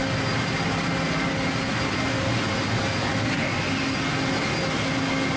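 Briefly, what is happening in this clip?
Industrial machinery running steadily: a constant whirring rush with several steady hum tones, like motors and pumps on a powered-up machine tool.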